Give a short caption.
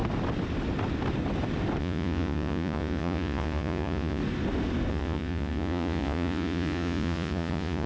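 Heavy wind noise on the microphone of a motorcycle-mounted action camera while riding, with the motorcycle's engine running at a steady pitch underneath.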